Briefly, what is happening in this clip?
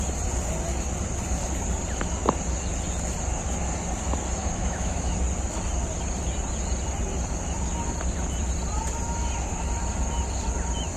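Steady, high-pitched chorus of insects over a low rumble, with a few faint clicks.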